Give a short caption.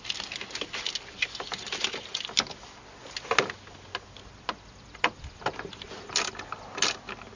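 Hand ratchet with a 7/32 socket clicking in quick runs as it turns out the screws holding a van's blower motor, with scattered sharper clicks and taps of metal on metal.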